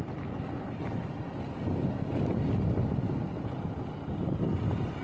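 Wind rushing and buffeting over the microphone of a moving scooter, a steady low rumble that swells and dips, with the scooter's road and running noise underneath.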